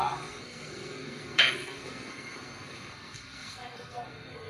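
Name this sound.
clink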